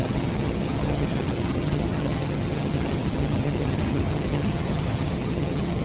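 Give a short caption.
Waterfall and a rain-swollen, muddy stream pouring over rocks: a loud, steady rush of water with no break.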